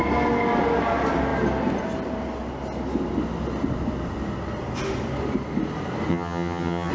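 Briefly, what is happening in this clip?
An EMD diesel locomotive heading a commuter train passes close by.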